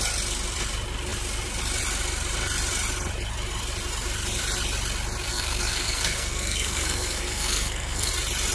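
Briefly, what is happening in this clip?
Scroll saw running and cutting thin 1/8-inch plywood: a steady cutting noise over a low motor hum.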